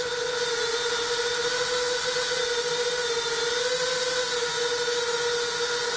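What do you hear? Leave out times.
Brushless motors and propellers of a ZMR-frame hexacopter whining steadily, heard from its on-board camera.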